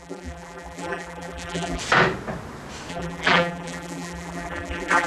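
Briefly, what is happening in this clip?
Wooden boards and a large sheet being slid and set down on a table saw's metal top.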